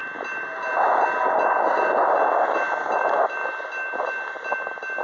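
Railroad grade-crossing warning bell ringing while the crossing signals are active, with wind noise on the microphone swelling and fading.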